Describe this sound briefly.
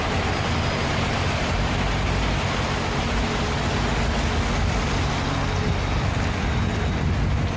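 Steady roar of road traffic with a low rumble, heard beneath a concrete overpass.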